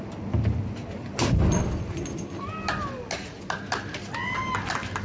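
A single loud bang a little under one and a half seconds in, heavy in the low end, followed by a few short, high, wavering calls and scattered clicks.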